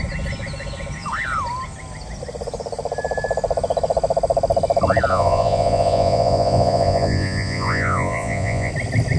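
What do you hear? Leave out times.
A chorus of calling animals, frog-like.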